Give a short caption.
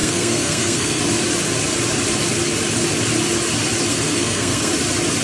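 Shower running: a steady spray of water with no break.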